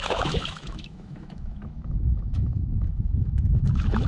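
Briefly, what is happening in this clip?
Water sloshing against a small fishing boat.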